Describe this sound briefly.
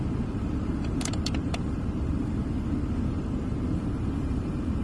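Steady low rumble inside a car.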